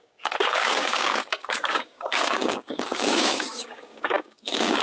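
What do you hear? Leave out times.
Plastic packaging crinkling and rustling as bags of ingredients are rummaged through, in several irregular bursts with short pauses between them.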